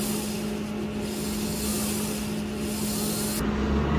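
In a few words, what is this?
electric motor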